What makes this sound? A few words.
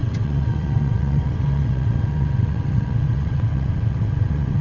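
engine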